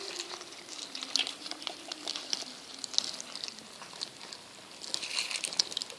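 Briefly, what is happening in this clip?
Several cats chewing and crunching raw fish and fish bones: a dense, irregular run of small wet clicks and crackles, with dry leaves crinkling under them.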